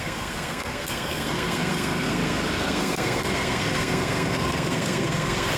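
Low steady rumble of a motor vehicle, growing slightly louder, with a few faint sharp clicks.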